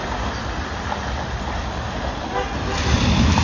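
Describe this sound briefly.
A Land Rover Discovery wading slowly through deep floodwater: its engine running low and steady under the continuous rush and slosh of water pushed along its sides, growing louder as it comes past.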